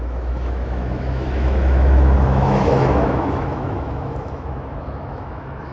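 A motor vehicle driving past, its engine and tyre noise growing louder to a peak about two to three seconds in, then fading away.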